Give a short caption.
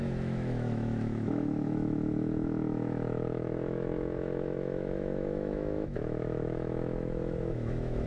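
Bore-up motorcycle engine running on a 'timing kuda' (horse-gallop) ignition setting from a BRT Juken 5 ECU, ridden slowly. Its pitch rises and falls several times as the rider opens and closes the throttle.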